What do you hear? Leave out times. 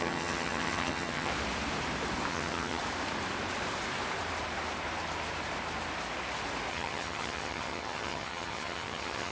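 Steady rushing of the Wallkill River in flood, running high and fast.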